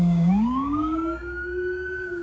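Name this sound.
police siren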